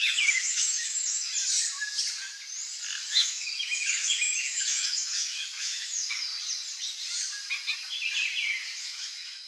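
A chorus of many birds chirping and calling at once, with short quick notes overlapping throughout, over a steady high insect drone.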